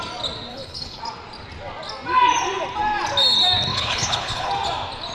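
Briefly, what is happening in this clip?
A basketball being dribbled on a hardwood court amid indistinct voices of players and coaches, echoing in a large gym, with a few brief high-pitched squeaks.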